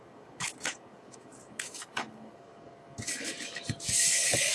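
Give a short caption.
Pokémon trading cards being handled.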